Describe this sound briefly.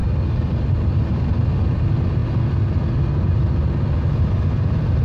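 Cabin noise of a BMW E38 7 Series turbodiesel at high motorway speed, about 150–160 km/h and 3,000 rpm. Engine, tyre and wind noise blend into one steady low rumble with a hiss over it.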